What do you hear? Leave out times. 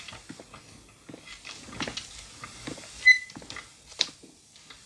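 Tableware being handled and set down on a small table: scattered light clicks and knocks.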